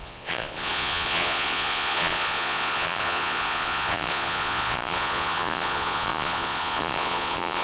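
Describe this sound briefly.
GWR 5700 class pannier tank steam locomotive working a train.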